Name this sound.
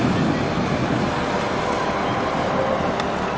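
ship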